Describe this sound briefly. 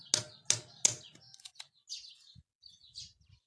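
Hammer striking a knife blade set into a wooden hoof block screwed to a cow's claw, driving the blade through the wood to cut the block away.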